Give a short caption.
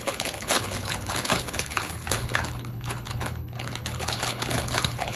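Foil blind-bag packet and its plastic wrapping crinkling and rustling as they are opened by hand, a rapid irregular run of small crackles.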